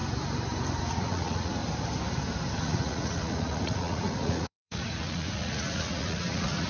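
Steady low rumbling background noise with a thin, constant high whine over it, cutting out to silence for a moment about four and a half seconds in.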